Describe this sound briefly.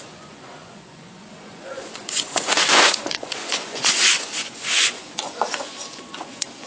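Plastic LEGO bricks and toy machines being handled and moved: scattered clicks and knocks.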